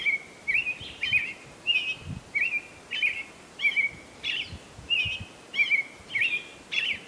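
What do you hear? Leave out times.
American robin singing: a long run of short whistled caroling phrases, broken by a couple of brief pauses, with a high, rapid squeaky trill after the first pause.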